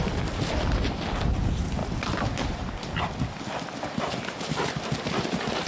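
Horses' hooves thudding and clopping irregularly on turf as horses jump a stone wall and land, with one short loud cry about two seconds in.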